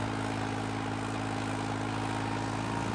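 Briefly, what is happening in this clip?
Vehicle engine running steadily.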